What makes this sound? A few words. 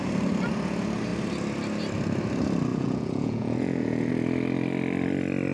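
bus engine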